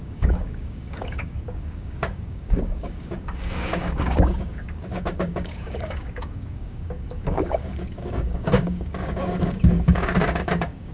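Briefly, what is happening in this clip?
Knocks, bumps and clicks of a small boat and fishing gear being handled as an angler fights a largemouth bass on a spinning rod and lifts it aboard, over a low steady rumble.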